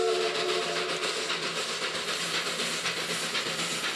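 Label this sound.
steam locomotive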